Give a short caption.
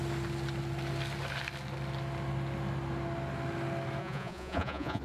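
Kubota KX080-4 excavator's diesel engine running steadily at working speed with its hydraulics whining as the bucket swings over a shale pile.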